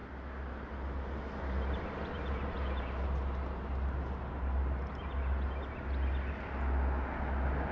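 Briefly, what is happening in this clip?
Diesel freight train approaching, led by a Norfolk Southern EMD GP38-2 locomotive: a steady deep engine rumble with an even pulse, under a rushing rolling noise that grows louder as the train nears.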